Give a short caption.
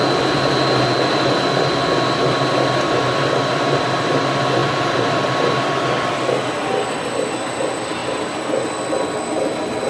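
Scott stainless-steel ribbon/paddle mixer running empty on a variable speed drive: a steady mechanical running noise from the motor and turning shaft, with a high steady whine.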